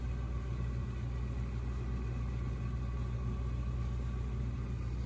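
Lobster boat's engine running steadily under way, a deep drone, with the rush of the propeller wash churning behind the stern.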